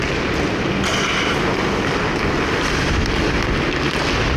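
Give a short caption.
Hockey skates scraping and gliding on ice, with a hockey stick striking the puck in a series of sharp clicks as it is carried up the rink.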